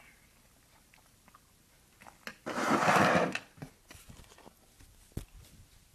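Handling noise from the recording device as a hand grabs and covers it: a loud rubbing scrape about two and a half seconds in lasting about a second, then a few short knocks as it is picked up and moved.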